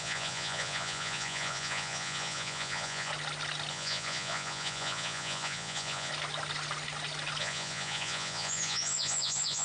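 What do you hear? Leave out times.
A small songbird singing.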